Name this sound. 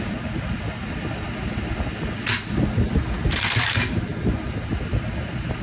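rifle trigger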